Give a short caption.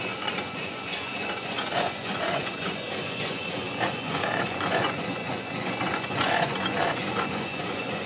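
Belt-driven sugarcane juice crusher running, its steel rollers and gears rattling and clicking steadily as they turn.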